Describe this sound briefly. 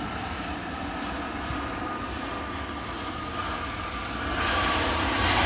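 Jet airliner's engines on the runway: whining tones slowly fall in pitch while the noise builds.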